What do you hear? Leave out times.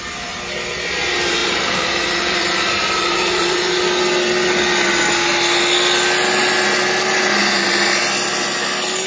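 Electric tile saw running and cutting tile: a steady motor whine over a harsh cutting noise.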